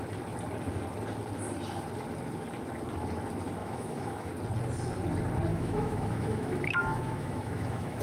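Curry simmering in an aluminium pot on a gas stove: a steady hiss with liquid bubbling. About six and a half seconds in there is one brief sharp sound, the loudest moment.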